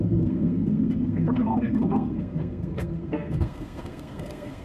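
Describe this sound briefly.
Steady low rumble of an airliner's engines and cabin as it taxis after landing, heard from inside the cabin.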